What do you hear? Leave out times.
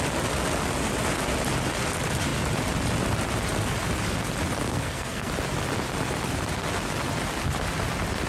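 Heavy rain from a typhoon falling steadily, a dense unbroken hiss of drops hitting the ground.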